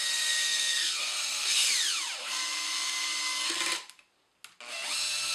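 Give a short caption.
18-volt cordless drill with a 2.5 mm hex driver bit running screws into an RC truck chassis at its lowest speed setting.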